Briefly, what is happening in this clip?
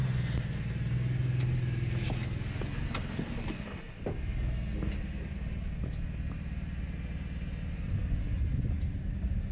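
Jeep Wrangler engine rock-crawling at low speed, its revs rising and falling in short bursts, with a few sharp knocks.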